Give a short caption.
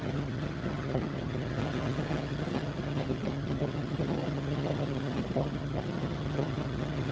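Honda CB500X parallel-twin engine running steadily under way, with wind rushing over the rider's microphone.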